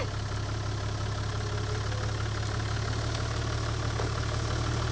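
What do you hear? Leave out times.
Toyota Land Cruiser 80's engine running at low revs as the truck crawls slowly down into a deep rut, its sound growing gradually louder.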